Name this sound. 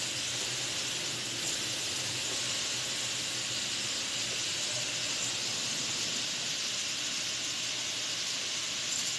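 factory machinery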